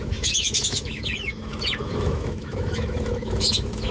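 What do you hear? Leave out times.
A flock of budgerigars chattering in many short chirps and squawks, with wings fluttering as birds fly to and from a hand holding greens.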